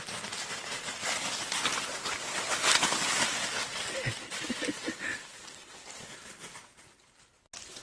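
Dry fallen leaves rustling and crunching under footsteps and dogs moving through the leaf litter. The sound is loudest about two and a half seconds in and fades toward the end.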